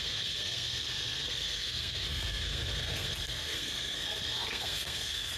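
Steady high-pitched drone of insects, with a few faint ticks and rustles of dry leaves.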